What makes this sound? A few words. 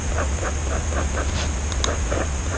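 fountain pen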